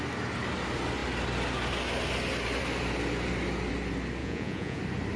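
A road vehicle passing close by: a rumbling noise that swells to its loudest about one and a half to two and a half seconds in, then eases off.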